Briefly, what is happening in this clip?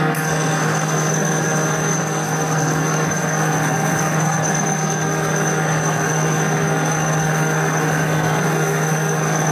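Metal lathe running with a steady hum while a turn, face and chamfer bit cuts an aluminium blank.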